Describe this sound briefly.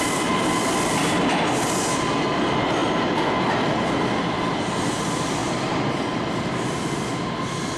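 An R179 subway train running through an underground station: wheels rumbling on the rails under a steady high-pitched whine, with repeated clicks of the wheels over rail joints.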